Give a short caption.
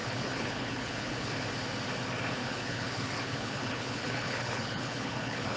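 Steady hum of running refrigeration machinery, even and unchanging, with a faint high whine.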